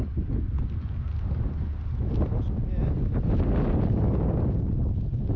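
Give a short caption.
Strong gusty wind buffeting the microphone: a loud low rumble that keeps swelling and easing.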